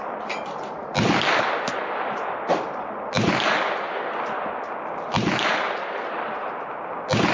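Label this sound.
gunshot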